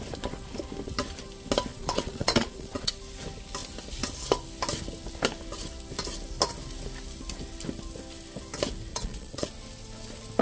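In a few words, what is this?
grill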